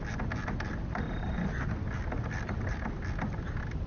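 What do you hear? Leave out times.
Hand tools working on a snowblower's metal frame.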